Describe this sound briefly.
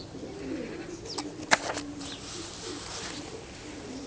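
Racing pigeons cooing, low wavering coos overlapping one another without a break.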